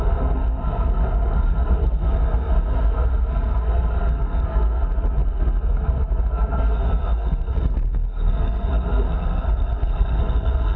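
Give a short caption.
Loud, steady wind rumble on the microphone of a handlebar-mounted GoPro on a road bike that is riding along.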